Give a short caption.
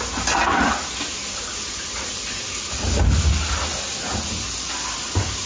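A steady hiss with a few sudden knocks.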